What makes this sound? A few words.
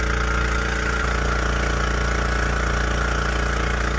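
air compressor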